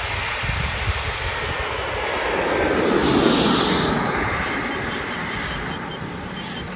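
Radio-controlled model jet's engine running as the plane rolls out on the runway after landing, a rushing sound with a thin high whine that slowly falls in pitch. The rush swells as the jet passes close about three to four seconds in, then fades as it rolls away.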